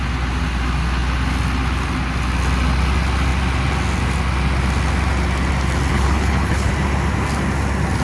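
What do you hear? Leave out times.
Ursus C-385 tractor's diesel engine running steadily under load, driving an Orkan 2 flail harvester that is cutting grass, the rotor and knives adding a dense whirring hiss over the engine's low drone.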